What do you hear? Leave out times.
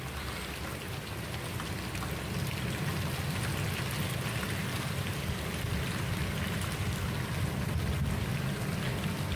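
Steady light rain falling, with scattered faint drop ticks, over a low uneven rumble.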